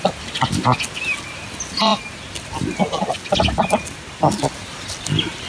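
A flock of domestic geese grazing, giving soft, scattered short calls, the clearest a little past one and a half seconds in. Between the calls come faint quick clicks as they pluck grass.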